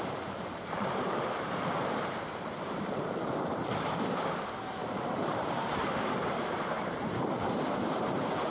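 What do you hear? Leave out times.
Small waves washing onto the beach, with wind buffeting the microphone.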